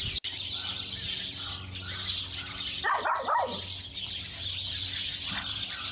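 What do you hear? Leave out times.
Steady chorus of many birds chirping.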